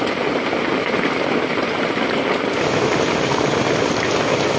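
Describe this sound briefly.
Steady rushing of water, a continuous even hiss with scattered small taps.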